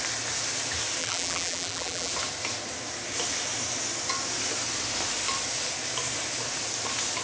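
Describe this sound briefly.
Marinated chicken pieces sizzling in hot oil in a stainless steel wok while a wooden spatula stirs and turns them, with frequent light irregular knocks and scrapes of the spatula against the pan.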